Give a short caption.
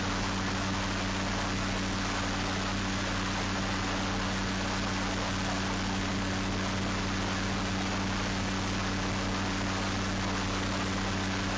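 Ultralight aircraft's engine and propeller running at steady cruise power in flight, an unchanging drone with a constant hiss over it.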